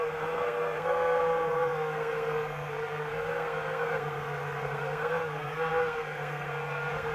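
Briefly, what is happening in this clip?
Multirotor drone's electric motors and propellers whining steadily.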